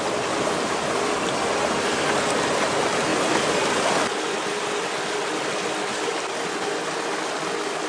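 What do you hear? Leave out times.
Mountain river running steadily, a constant rush of flowing water.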